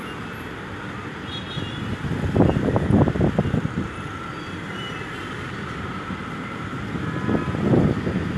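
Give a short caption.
Road traffic heard from above the street: a steady hum of engines and tyres.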